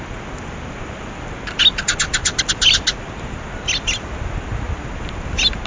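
Eurasian tree sparrows chirping: a quick run of about ten short chirps starting about two seconds in, then two more chirps, and a single one near the end.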